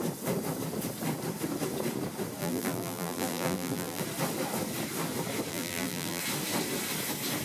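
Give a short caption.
A steam locomotive hauling its train, heard close from the leading carriage: fast exhaust beats and wheels on rail under a constant rush of hiss.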